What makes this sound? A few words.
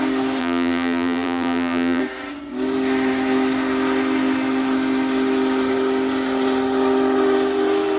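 steam whistle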